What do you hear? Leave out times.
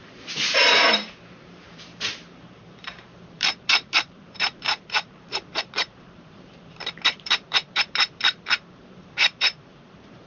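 Runs of sharp metallic clicks, several in quick succession in each run, like a ratcheting mechanism being worked.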